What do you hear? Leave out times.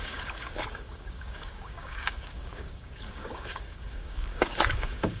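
Scattered knocks, scrapes and branch rustles as a small boat is handled and shifted through tamarisk brush at the water's edge.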